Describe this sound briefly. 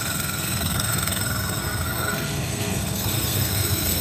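Lathe cutting a metal motorcycle wheel hub: the spindle runs steadily while the tool cuts.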